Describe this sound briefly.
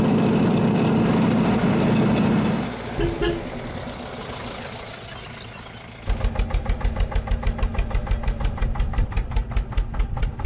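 Motor-vehicle engine sounds, most likely effects laid over the toy vehicles.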